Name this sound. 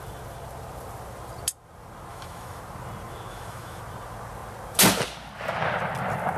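rifle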